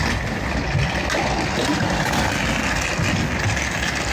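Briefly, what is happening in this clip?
Battery-powered Thomas the Tank Engine toy train running on plastic track, its small motor and gears whirring steadily.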